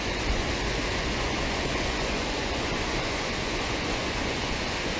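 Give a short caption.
Water pouring over a small concrete lake spillway into the pool below: a steady, even rushing.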